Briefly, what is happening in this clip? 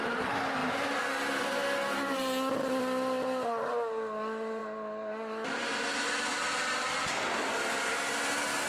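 Rally car engines at full throttle on a tarmac stage, revving up and dropping in pitch again and again through gear changes as the cars drive past, with several sharp bangs in between. The sound breaks off and starts again a few times as the passes change.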